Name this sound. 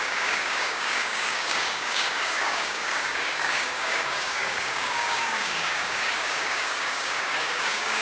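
audience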